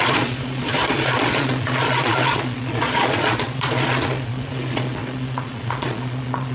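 A metal spoon stirring and scraping a thick, sizzling tomato-and-onion curry sauce around a metal frying pan over a gas flame, with a few sharp clinks of spoon on pan, clearest about four seconds in and near the end. The sauce is being stirred to keep it from sticking while it is still raw.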